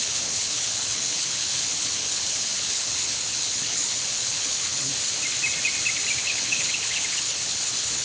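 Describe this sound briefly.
Steady high-pitched hiss of an insect chorus in tropical streamside vegetation.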